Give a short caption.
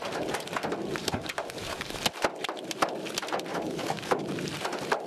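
Large hail coming down hard, a dense, unbroken clatter of hard hailstones striking over a steady rush of rain.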